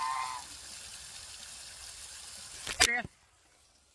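A domestic goose gives one short honk at the start. About three seconds in there is a loud knock, with a short laugh at the same time.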